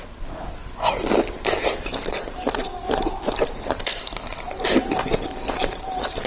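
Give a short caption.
Close-miked eating: a person biting and chewing pieces from a bowl of malatang spicy hot pot, a steady run of short wet bites, smacks and clicks.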